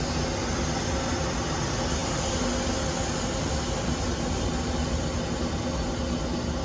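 Passenger train running at speed: a loud, steady rumble and rush of noise with a few faint steady tones in it.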